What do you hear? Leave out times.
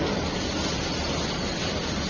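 Steady hum of workshop machinery.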